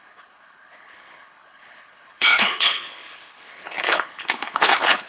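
A metal fork and dishes clinking on a ceramic plate and bowls: two sharp clinks about two and a half seconds in, then a short run of clattering knocks a second and a half later.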